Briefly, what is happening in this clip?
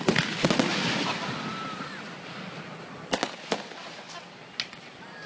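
Aerial firework shells bursting overhead: more than a dozen sharp bangs that come in quick clusters of two to four, each trailing off in a short echo.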